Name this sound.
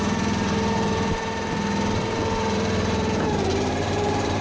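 engine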